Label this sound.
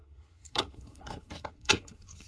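power wrench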